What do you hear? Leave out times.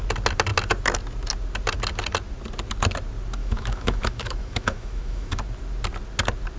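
Typing on a computer keyboard: irregular runs of quick key clicks with short pauses between words, over a low steady hum.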